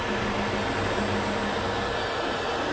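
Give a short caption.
Longer LK5 Pro FDM 3D printer running a print: a steady whir from its cooling fans, with stepper-motor tones that start and stop as the print head and bed move.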